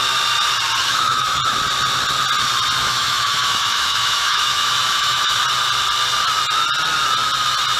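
MJX X101 quadcopter's motors and propellers whining steadily, heard close up from the onboard camera, the pitch wavering slightly as the throttle changes, over a steady hiss.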